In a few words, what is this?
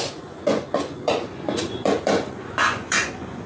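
spoon and pan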